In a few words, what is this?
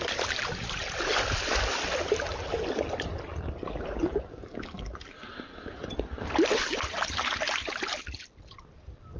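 water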